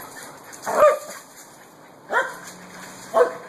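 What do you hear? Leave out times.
Dogs barking.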